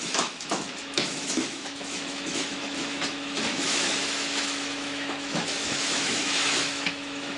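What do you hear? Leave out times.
Irregular knocks and clatter of loaded wheelbarrows being run over boards laid on the slab, under a steady machine hum.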